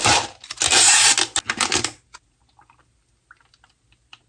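Plastic packaging on an iced convenience-store drink being torn open and crinkled for about two seconds, with a few sharp cracks. After that it goes near quiet, with only a few faint small ticks.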